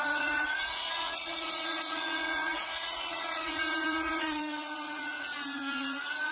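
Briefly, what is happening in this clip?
Oscillating multi-tool running as it scrapes rotten lauan plywood off an aluminum frame beam: a steady buzzing whine whose pitch sags and recovers as the blade is pushed into the wood.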